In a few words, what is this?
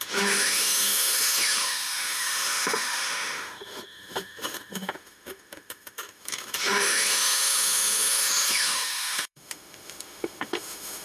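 mitre saw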